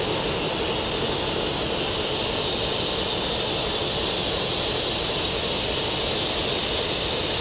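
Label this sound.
diesel locomotive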